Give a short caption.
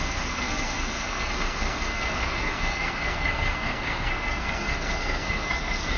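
Heavy diesel machinery, a truck crane's engine among it, running steadily during a girder lift, with a thin, constant high whine over a low rumble.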